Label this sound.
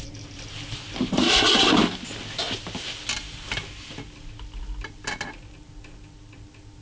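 rifle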